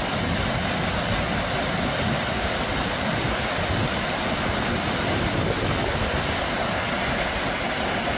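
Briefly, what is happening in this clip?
Water from a small, low waterfall spilling over rock ledges into a shallow stream: a steady rushing splash.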